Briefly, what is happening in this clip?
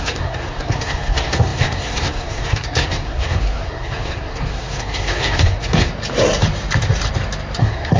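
A spoon stirring and scraping a crumbly mix of flour, sugar and melted butter in a bowl: irregular small clicks and scrapes against the bowl.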